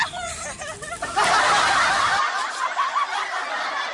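Young women laughing and giggling, with some talk mixed in.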